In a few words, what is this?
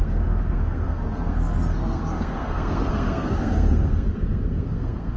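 vehicle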